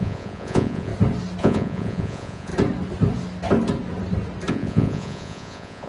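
Automatic row-type wire mesh welding machine at work, its welding head striking the wires with a sharp clack about once a second over a steady hum; the hum stops shortly before the end.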